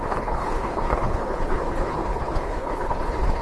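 Lectric e-bike being ridden along a trail: steady wind rumble on the camera microphone and tyre noise, with a thin steady whine above it and a few faint clicks.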